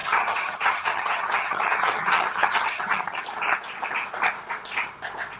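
An audience applauding, a dense patter of many hands clapping that begins just after the start and tapers off near the end.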